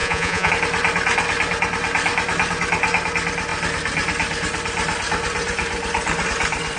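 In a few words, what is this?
engine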